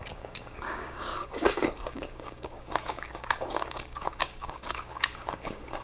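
A person chewing a mouthful of braised pork belly and rice close to a clip-on microphone: many small, wet mouth clicks and smacks, with no pause.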